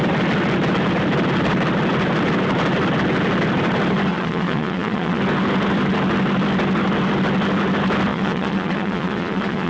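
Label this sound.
printing press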